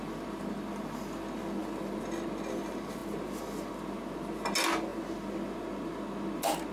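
Steady hum of a rolled ice cream machine's cold plate refrigeration. Two sharp clicks come about four and a half and six and a half seconds in as a swing-top glass bottle is handled and its stopper opened.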